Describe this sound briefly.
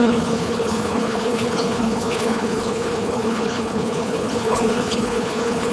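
Honeybees buzzing in a steady, many-voiced hum, with single bees swelling louder as they pass close now and then.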